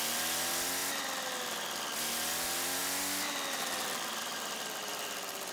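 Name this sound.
model engine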